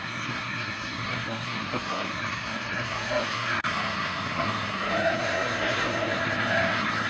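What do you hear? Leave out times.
A field of motocross dirt bikes revving hard together.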